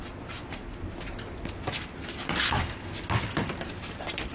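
Basketball bouncing on a concrete driveway court: a few sharp bounces, the two loudest a little past the middle about three quarters of a second apart, followed by lighter knocks.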